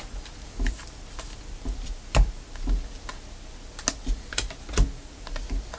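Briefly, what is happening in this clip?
Baseball trading cards being flipped through by hand, one after another: a scatter of light clicks as each card slides off the stack.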